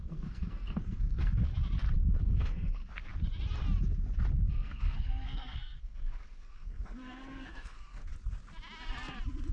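Several wavering bleats from small livestock, one after another, over a low rumble in the first half.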